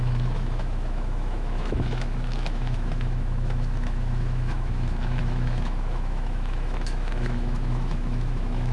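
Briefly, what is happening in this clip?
High-voltage electrical arc burning at a substation insulator bushing.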